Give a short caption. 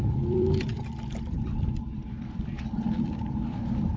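A boat's motor running steadily at low speed.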